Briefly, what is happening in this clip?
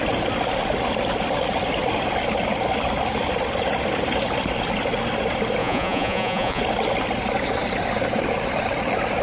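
Small woodland stream babbling steadily.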